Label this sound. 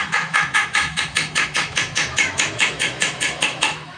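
hammer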